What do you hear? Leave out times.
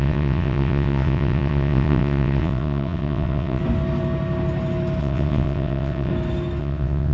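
Diesel railcar running on a single-track line, heard from inside the car.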